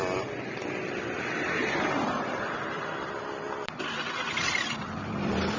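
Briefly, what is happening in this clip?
Motorcycle engine running steadily while riding along a road, with wind and road noise.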